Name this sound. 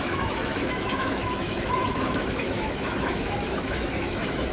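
pouring water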